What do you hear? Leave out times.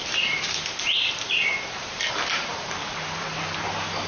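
A bird chirping in quick runs of short notes that each drop in pitch, three bursts of them, with scattered sharp clicks and taps from small plastic parts being handled on a table.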